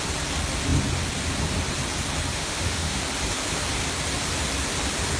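Strong wind on a rough sea, buffeting the phone's microphone in a steady, gusty low rumble, with the wash of breaking waves beneath.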